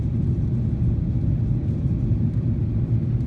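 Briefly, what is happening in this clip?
Steady low rumble of a Boeing 737-800's CFM56-7B jet engines and the airflow over the fuselage, heard from inside the passenger cabin in flight.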